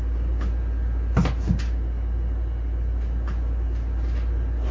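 Light clicks and knocks of hands on the plastic lid of a Kuppet twin-tub portable washer, the loudest two knocks about one and a half seconds in, over a steady low hum.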